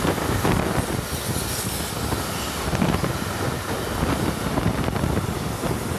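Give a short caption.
Intermodal freight train of pocket wagons carrying lorry semi-trailers passing.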